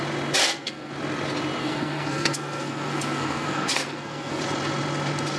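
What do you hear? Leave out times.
Knife sliding grilled chicken pieces off metal skewers onto a steel tray, giving a few short scrapes and clinks, over a steady mechanical hum.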